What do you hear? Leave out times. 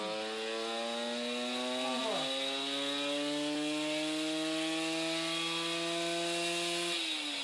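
Simson moped's 85 cc ZT-tuned two-stroke engine pulling under load on a dyno, its pitch climbing slowly as the revs build.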